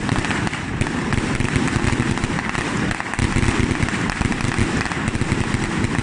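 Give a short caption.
Firecrackers and ground fireworks set out in rows on the street, going off in a dense, unbroken crackle of rapid pops that never lets up.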